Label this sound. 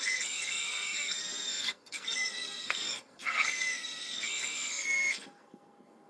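hydraulic pump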